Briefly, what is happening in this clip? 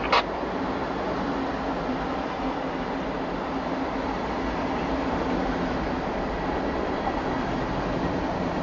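Freight train cars rolling past, a steady loud noise of wheels on rail.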